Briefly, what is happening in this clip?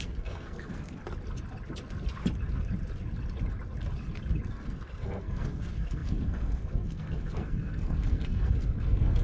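Wind rumbling on the microphone, with water splashing and dripping a few times as a cast net full of bait fish is pulled up out of the water beside the boat.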